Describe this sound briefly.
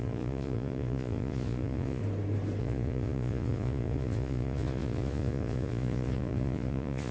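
Steady low hum of convenience-store refrigerated display cases.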